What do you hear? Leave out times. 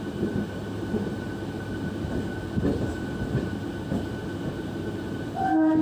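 A moving train rumbles along with occasional rail knocks.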